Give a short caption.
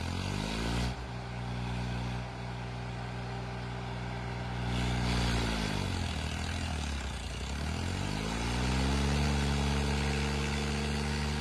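Swaraj 855 tractor's three-cylinder diesel engine working hard under a heavy trailer load, enough to lift the front wheels off the ground.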